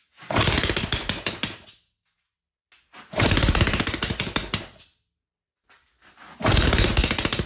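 Homemade 3D-printed 180cc single-cylinder four-stroke engine started three times, each time firing in a fast run of sharp bangs for about two seconds and then dying. The owner puts the short runs down to fuel starvation: the leaking tank is not filling the carburettor bowl.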